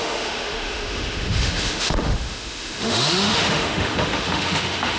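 Chainsaw engine revving up and dropping back, with one sharp, loud knock about two seconds in.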